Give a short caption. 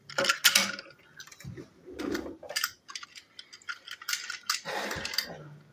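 Hard plastic toy train engine and tender being handled and set down on a table: scattered clicks, taps and light rattles of plastic parts.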